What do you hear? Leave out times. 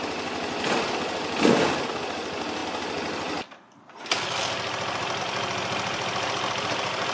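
2000 KTM 640 LC4's single-cylinder four-stroke engine running and sounding healthy.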